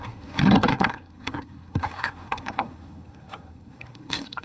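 A plastic bucket with a metal handle being handled: a clatter about half a second in, then a few scattered knocks. Near the end, water starts pouring from the bucket into a rubber feed pan.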